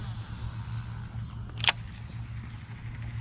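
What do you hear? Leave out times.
A cast with a baitcasting rod and reel.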